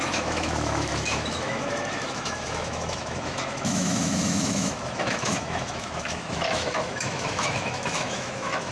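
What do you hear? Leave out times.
M35A2 6x6 army truck, loaded with sugar cane, running at low speed as it crawls over a rocky track, with scattered knocks and clanks.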